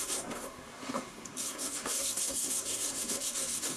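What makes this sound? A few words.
scrub brush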